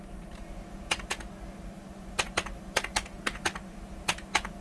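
Computer keyboard keys clicking as a number is typed in: about ten keystrokes in uneven pairs and groups, starting about a second in.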